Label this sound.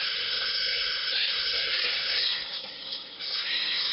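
RC tractor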